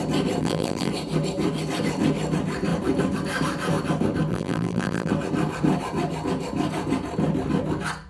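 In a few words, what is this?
metal file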